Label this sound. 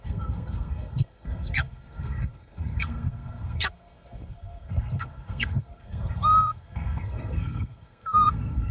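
monkey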